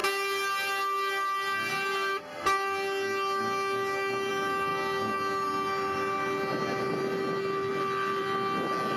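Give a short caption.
Truck air horns sounding as parade lorries pass: long held chords of several tones.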